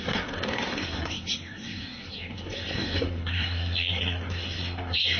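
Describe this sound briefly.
A flock of budgerigars chattering and chirping.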